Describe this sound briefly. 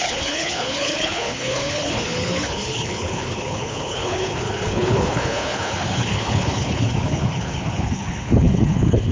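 Class 323 electric multiple unit pulling away.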